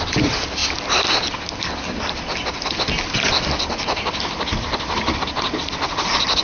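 Bulldogge puppy nosing and mouthing at kibble held out by hand, close to the microphone: soft scattered small clicks and rustles, with a couple of louder knocks about half a second in and past three seconds.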